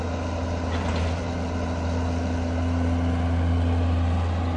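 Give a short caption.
Hitachi EX200 hydraulic excavator's diesel engine running steadily under working load.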